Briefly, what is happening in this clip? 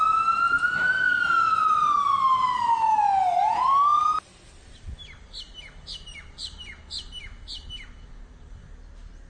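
A siren wailing.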